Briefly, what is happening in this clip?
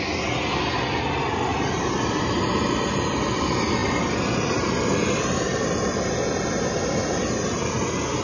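Pink noise test signal played steadily through a small Sony three-way bookshelf speaker, set to about 85 dB at 1 m for a level measurement.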